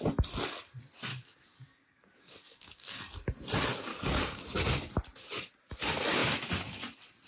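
Crinkling of a clear plastic packet and rustling of jam cotton suit fabric as the packed suit is pulled out, unfolded and shaken open, in a series of irregular bursts that are busiest in the second half.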